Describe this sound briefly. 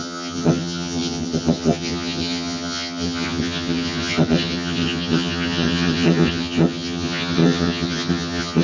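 Water running steadily from a tap, with scattered sharp clicks and knocks throughout.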